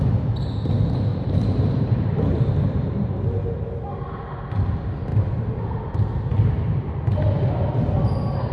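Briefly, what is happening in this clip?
Basketball dribbled on a gym floor, sharp irregular bounces echoing in a large hall.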